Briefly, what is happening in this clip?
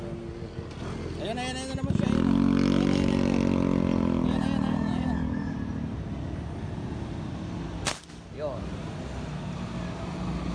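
A motor vehicle's engine passes.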